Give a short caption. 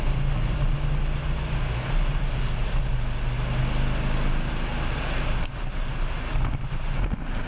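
Harley-Davidson Street Glide's V-twin engine running steadily under way, with a constant rush of wind, heard from behind the windshield.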